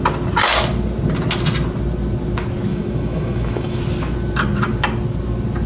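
A sharp metallic click just under a second in, then a few lighter clicks and taps, as a Phillips screwdriver works the screws of the end caps on a retractable banner stand's metal base.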